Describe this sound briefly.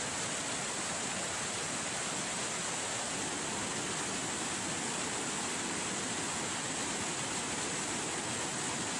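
Waterfall in heavy flood: a torrent of water rushing and crashing down a rock slope, a loud, steady rush of noise.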